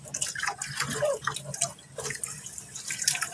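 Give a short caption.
Sea water dripping and lapping at a small boat, in irregular small splashes and ticks.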